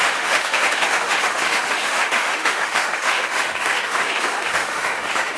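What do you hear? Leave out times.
Audience applauding.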